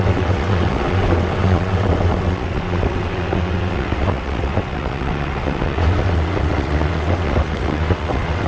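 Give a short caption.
Yamaha R15 V2's 150 cc single-cylinder four-stroke engine running steadily at highway speed, its note shifting a few times as the throttle changes, with wind buffeting the microphone.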